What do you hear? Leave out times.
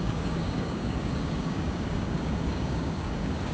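Freight train passing: boxcars rolling over the rails with a steady rumble and rattle under a constant low drone.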